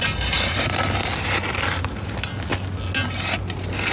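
Digging tool scraping and breaking up hard, dry soil, the loosened dirt crumbling and rustling in irregular bursts, with a sharp click about three seconds in.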